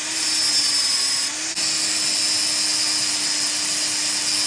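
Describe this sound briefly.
Angle grinder grinding a forged steel blade: the motor's steady whine sags slightly each time the disc bites, over a harsh grinding hiss.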